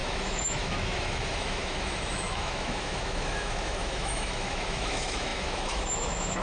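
Steady outdoor background noise of road traffic, with a single faint click about five and a half seconds in.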